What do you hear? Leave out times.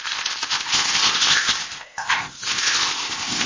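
Plastic postal mailer bag crinkling and rustling as it is handled and opened by hand, in several stretches with brief pauses.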